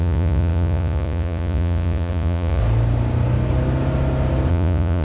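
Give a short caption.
Single-engine light aircraft's propeller engine heard from inside the cockpit, its pitch rising and falling with throttle changes on the approach.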